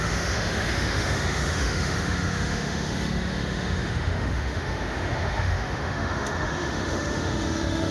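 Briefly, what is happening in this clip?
Boeing 777-300ER's two GE90 turbofans at takeoff thrust: a continuous jet roar through the takeoff roll, rotation and climb-out.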